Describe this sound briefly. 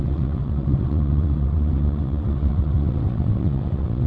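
Steady low rumble of engine and road noise heard from inside a vehicle cruising on a highway.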